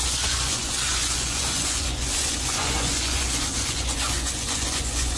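Soft rustling and light scraping from a plastic food glove handling a bowl of chopped onion on a wooden cutting board, over a steady low hum.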